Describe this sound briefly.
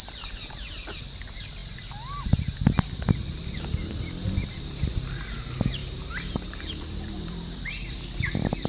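A steady, high-pitched chorus of insects drones without a break. Short, scattered chirping calls come over it now and then.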